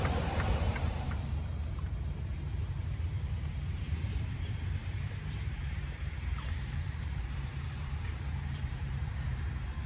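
Semi truck's diesel engine running steadily, a low even drone.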